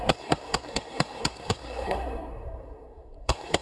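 AR-15 rifle firing a fast string of about seven semi-automatic shots, roughly four a second, with a rolling echo between them. After a pause of under two seconds a second quick string starts near the end. It is rapid semi-auto fire from a trigger trick meant to mimic full auto, which doesn't work.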